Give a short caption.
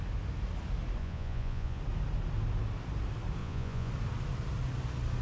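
Steady rushing of water from an artificial waterfall, a loud even wash with a heavy low rumble.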